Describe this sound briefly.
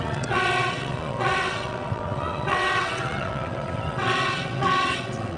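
A train horn sounding a series of short blasts, about seven in quick succession, as the track-measurement train runs along rails set into a city street. A steady low engine rumble runs underneath.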